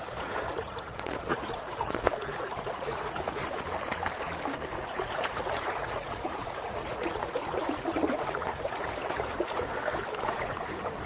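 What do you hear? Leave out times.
Small river's current flowing and rippling steadily close by, with a few faint clicks.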